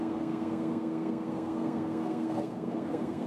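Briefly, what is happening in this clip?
Inside a JR 115 series motor car running at a steady speed: the MT54 traction motors and gearing give a steady two-tone hum over the rumble of the wheels on the rail, with a few faint clicks.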